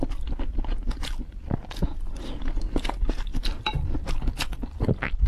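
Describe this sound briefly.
Close-miked eating sounds: a woman chewing boiled egg and rice noodles with irregular wet mouth clicks and smacks.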